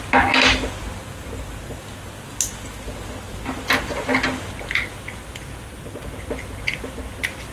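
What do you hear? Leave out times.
Small plastic mold parts and clips being handled and fitted together by hand: scattered light clicks and taps.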